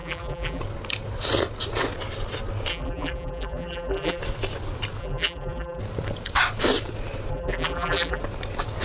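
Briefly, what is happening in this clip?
Close-up eating sounds of spicy braised sheep's head: wet chewing and smacking with irregular sharp clicks and crunches, along with the squelch of meat being pulled apart by gloved hands.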